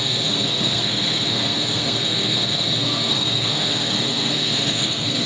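Extrusion blow molding machine running: a steady, loud mechanical drone with a constant high whine over it.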